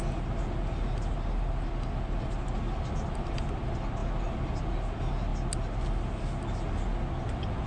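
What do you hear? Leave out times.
Steady road noise inside a car cruising at highway speed: tyre and engine rumble, heaviest in the low end, with a few faint clicks.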